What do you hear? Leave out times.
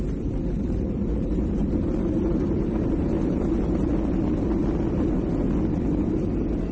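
Jet airliner cabin noise as the plane rolls along a runway: a steady engine and rolling rumble that grows gradually louder.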